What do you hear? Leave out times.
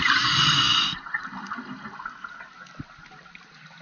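Scuba diver breathing through a regulator underwater.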